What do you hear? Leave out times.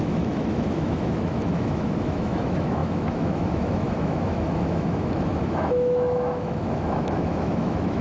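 Airbus A321 cabin noise on takeoff: the engines run steadily at takeoff power, with a deep rumble from the wheels on the runway that drops away after about half the time as the aircraft lifts off.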